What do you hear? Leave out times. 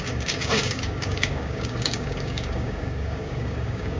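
Water with vegetables and chikuwa simmering in a frying pan on a gas stove: bubbles crackle and pop in scattered clusters over a steady low hum.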